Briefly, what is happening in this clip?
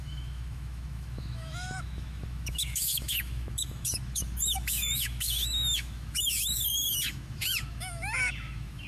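Baby macaque crying.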